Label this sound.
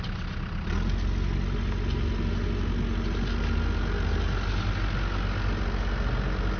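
backhoe engine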